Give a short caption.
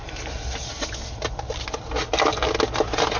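A bunch of keys with a Ram key fob jingling and clicking as it is handled.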